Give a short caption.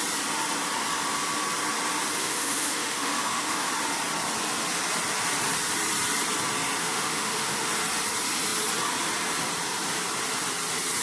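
Handheld hair dryer blowing steadily on short, keratin-treated hair during blow-drying.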